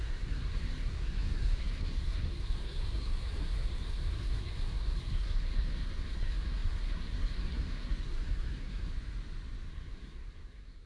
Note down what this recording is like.
Petrochemical Factory Sound, Traffic sound